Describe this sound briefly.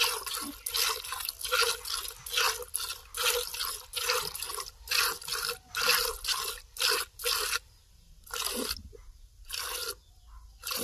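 Cow being milked by hand into a plastic bucket.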